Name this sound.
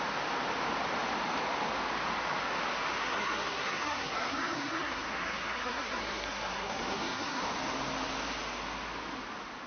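motorcycle exhaust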